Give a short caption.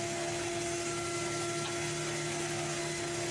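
Amix OF-300 board edger running and sawing the edges off wooden boards as they feed through on its belt conveyor.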